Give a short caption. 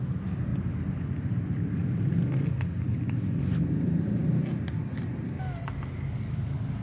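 Cats eating dry kibble off pavement, with scattered faint clicks of crunching, over a steady low rumble.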